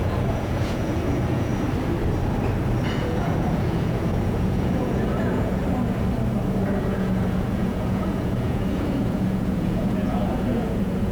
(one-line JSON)
{"title": "Ascolto il tuo cuore, città. I listen to your heart, city. Several chapters **SCROLL DOWN FOR ALL RECORDINGS** - Paysage sonore avec chien et petards aux temps du COVID19", "date": "2020-03-20 13:08:00", "description": "\"Paysage sonore avec chien et petards aux temps du COVID19\" Soundscape\nFriday March 20th 2020. Fixed position on an internal terrace at San Salvario district Turin, ten days after emergency disposition due to the epidemic of COVID19.\nStart at 1:08 p.m. end at 1:40 p.m. duration of recording 30'31''", "latitude": "45.06", "longitude": "7.69", "altitude": "245", "timezone": "Europe/Rome"}